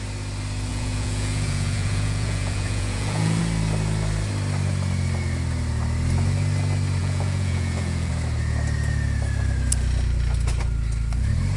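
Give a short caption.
John Deere Gator 825i utility vehicle's three-cylinder gasoline engine running while the vehicle is driven, still cold from a just-completed cold start.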